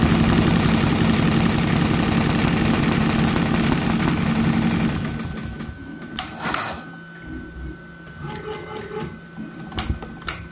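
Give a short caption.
Tajima Neo 12-needle embroidery machine stitching at speed, a fast, steady rattle.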